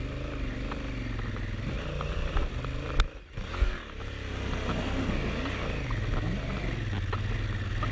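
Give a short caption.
Honda Africa Twin's parallel-twin engine revving up and down under load as the bike climbs a rough, rocky trail, with clattering and scraping from the rocks and roots.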